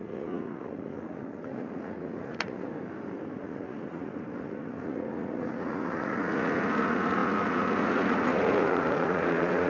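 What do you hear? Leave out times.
Onboard sound of a dirt flat-track racing motorcycle at race pace: the engine revs rise and fall as it runs the oval.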